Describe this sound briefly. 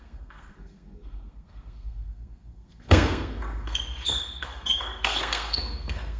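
Table tennis ball clicking on the table and bats.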